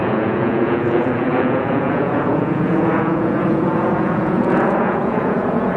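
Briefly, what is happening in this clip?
Jet engines of the Mitsubishi X-2 Shinshin and an accompanying jet flying over together: a steady jet rumble whose pitch slowly glides as they pass.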